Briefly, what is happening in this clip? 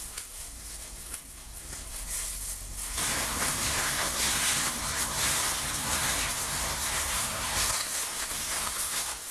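Clear plastic bag crinkling and rustling as gloved hands press and flatten a peeled root inside it on a plastic cutting board, with a few sharp taps.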